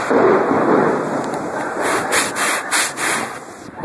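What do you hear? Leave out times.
Hand-held camera being handled, its microphone rubbed and brushed.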